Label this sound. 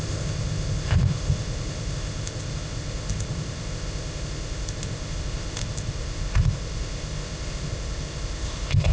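keyboard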